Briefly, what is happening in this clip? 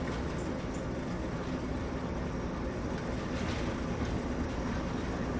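Diesel shunter's English Electric six-cylinder engine running steadily while it hauls a rake of coaches. It grows louder as it approaches, and a few light clicks from the wheels come through.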